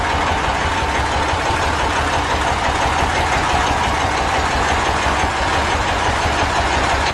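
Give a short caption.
Massey Ferguson 35's three-cylinder diesel engine running steadily, with a rough, uneven beat from firing on only about two cylinders. One cylinder, honed out when the engine was rebuilt and never worked in, is not yet firing.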